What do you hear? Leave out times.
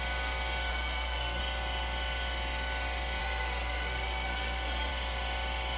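Seagate ST3211A (a relabelled Conner CFS210A) 3.5-inch 3600 rpm IDE hard drive spinning under a read test, a steady whine of several tones over a low hum.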